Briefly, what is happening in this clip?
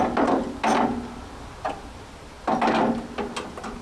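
Steel sliding table of a stone saw pushed back and forth along its rails on ball-bearing rollers: a series of separate rolling rattles and metal clunks, with pauses between strokes.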